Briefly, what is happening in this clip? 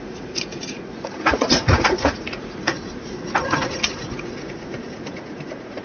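Scattered clicks, taps and clanks of metal parts being handled as an industrial sewing machine clutch motor is taken apart, its pressure-plate housing coming off to expose the cork clutch.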